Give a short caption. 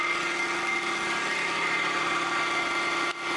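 CNC wood lathe turning a wooden baseball bat blank: a steady machine whine with several held tones over the noise of the cutter shaving the spinning wood.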